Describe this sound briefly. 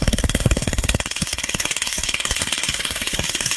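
Taser X26 stun gun crackling loudly as its electric arc fires into a piece of hot dog.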